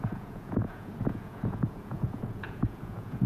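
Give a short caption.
A steel spoon scooping thick set curd from a plastic tub into a steel bowl: irregular soft knocks and taps of the spoon against the containers.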